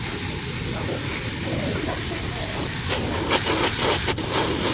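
Airbrush hissing with a steady stream of compressed air as paint is sprayed through a paper stencil. There is a sharp click a little past four seconds in.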